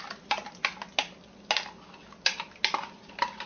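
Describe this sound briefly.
Wire whisk clinking against the side of a mixing bowl while a flour slurry is stirred into hot milk to thicken it.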